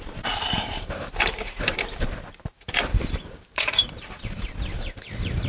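Small steel pins and springs of a Richmond Lock Right lunchbox locker being handled at an open rear differential: a few sharp metallic clicks and clinks, scattered and spaced out, some with a brief high ring.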